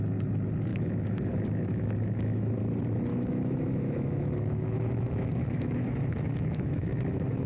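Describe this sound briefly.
Motorcycle engine running at a steady cruising speed while riding, with a dense low rushing rumble underneath.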